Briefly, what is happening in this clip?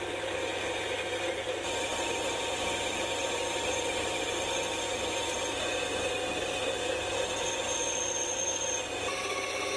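Sieg C3 mini metal lathe running, a carbide-insert tool turning down a cold rolled mild steel rod. The motor and cutting noise is steady, with a few abrupt shifts in tone as the cut changes.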